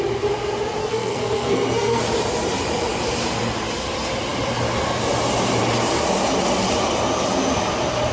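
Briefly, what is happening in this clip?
Tokyo Metro 05 series electric train pulling out of the station.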